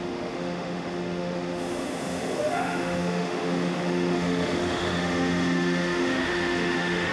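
Electric metro train pulling out of the station: the standing train hums steadily, a hiss starts about one and a half seconds in, and then the traction motors give a rising whine as it accelerates away.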